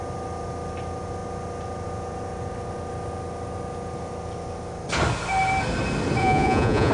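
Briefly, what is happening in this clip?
Kintetsu 5800-series train standing with a steady electrical hum.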